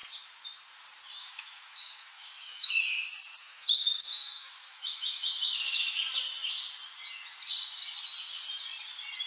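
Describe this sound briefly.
Several wild birds singing and chirping at once.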